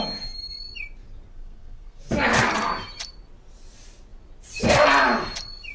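A broom struck down on the ground over and over, each blow with a loud yell from the man swinging it that falls in pitch. Two full blows come about two and a half seconds apart, after the tail of one at the very start.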